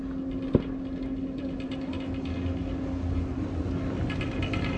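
A 1936 single chairlift's machinery running, a steady mechanical hum over a low rumble, with a sharp click about a second in and a spell of rattling clicks near the end.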